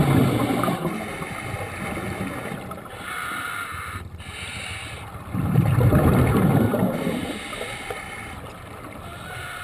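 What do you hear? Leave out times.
Scuba diver breathing through a regulator underwater.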